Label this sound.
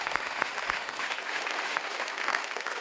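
applause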